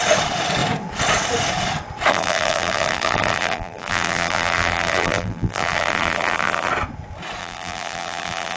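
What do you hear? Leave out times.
Hand-held turning gouge cutting a spinning wooden blank on a lathe: a rough, continuous shaving noise over a steady hum.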